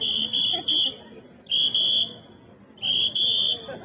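A high-pitched whistle blown in sharp blasts: a quick run of short toots in the first second, two more around the middle, then one longer blast near the end.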